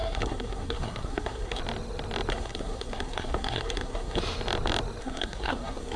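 Car driving slowly over a broken, unpaved road, heard from inside the cabin. A steady low engine and tyre rumble runs under frequent short knocks and clicks from stones and bumps, with a heavier jolt near the end.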